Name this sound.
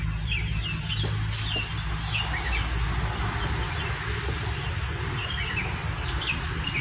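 birds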